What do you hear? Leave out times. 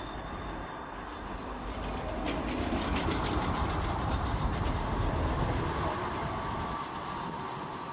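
A Bombardier CR4000 tram pulling away from a stop past the platform.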